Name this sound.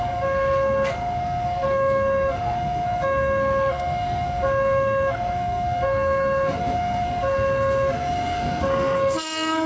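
level crossing alarm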